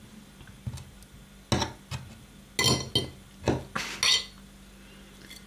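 Metal fork clinking against a plate and a glass jar of pickled jalapeños: about seven short, sharp clinks spread between about one and four and a half seconds in.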